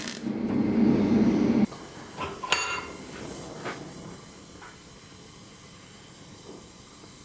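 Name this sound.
belt grinder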